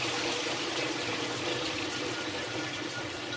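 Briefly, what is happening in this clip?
A toilet flushing. A sudden rush of water comes in and slowly dies away.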